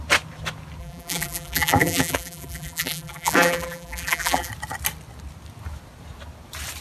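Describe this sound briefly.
Scattered light knocks and clinks from handling a freshly sawn piece of wood.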